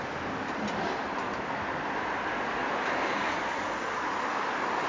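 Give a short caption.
Street traffic noise.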